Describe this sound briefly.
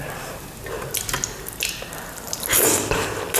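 A person biting and chewing crisp food, with many irregular crunches and mouth clicks.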